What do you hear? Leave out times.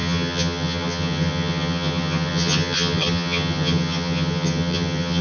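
A person chewing a bite of a soft, chewy blueberry protein bar with the mouth closed.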